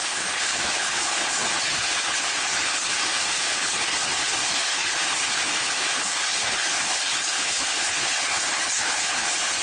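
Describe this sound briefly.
Steam escaping from the boiler of Union Pacific 844, a 4-8-4 Northern steam locomotive standing still.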